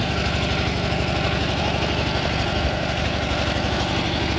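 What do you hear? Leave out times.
Two-wheel walking tractor's engine running steadily, with a rapid, even pulsing beat.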